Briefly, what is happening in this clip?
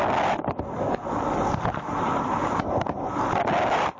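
Water jets of a Fisher & Paykel Nautilus dishwasher in its wash cycle, spraying and splashing hard over the racks, heard from inside the wash tub.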